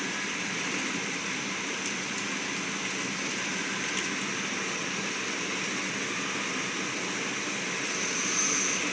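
Steady, unchanging rushing noise of ventilation running.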